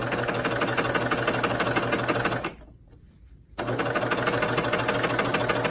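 Baby Lock cover stitch machine running at a steady fast stitch, sewing a reverse cover stitch seam. It stops for about a second midway, then starts again.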